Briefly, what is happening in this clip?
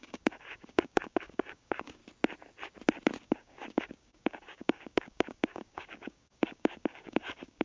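Pen writing on paper by hand.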